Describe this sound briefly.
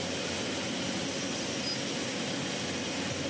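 Industrial egg boiling and shelling line running: machinery noise, a constant hiss with a few steady hums underneath.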